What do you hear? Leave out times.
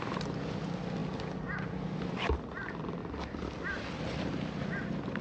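Orange-and-white cat purring steadily while being stroked, over the light rustle of a hand rubbing its fur.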